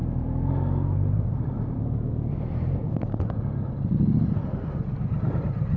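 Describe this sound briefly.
Motorcycle engine running at low revs as the bike moves off.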